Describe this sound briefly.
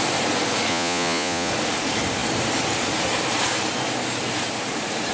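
Large steel gate being moved slowly, its metal running gear grinding and squealing in a steady rough rumble with a few louder scrapes.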